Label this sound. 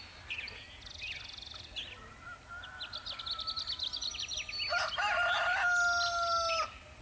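rooster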